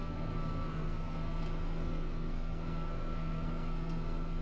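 Kubota M6040 tractor's four-cylinder diesel engine running steadily as the tractor drives along plowing snow, a constant even drone with no change in speed.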